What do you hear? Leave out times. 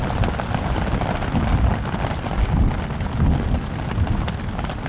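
Heavy thunderstorm.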